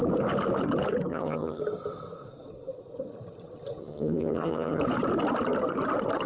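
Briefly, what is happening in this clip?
Scuba diver breathing through a regulator underwater: a hissing inhale.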